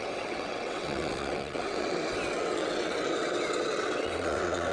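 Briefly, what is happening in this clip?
Radio-controlled Tamiya dump truck driving on dirt.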